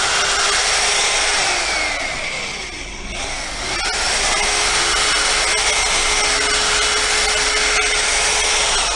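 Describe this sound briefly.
Electric rotary polisher running with its buffing pad pressed on a car door's painted panel: a steady motor whine.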